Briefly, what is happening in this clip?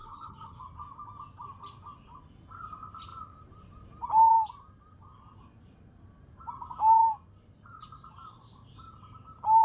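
Zebra dove (perkutut) of the Sumbawa strain cooing.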